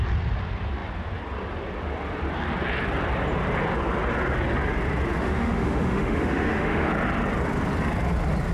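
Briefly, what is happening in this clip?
Twin General Electric F404 turbofan engines of an F/A-18C Hornet, a loud continuous jet roar through the takeoff and climb-out.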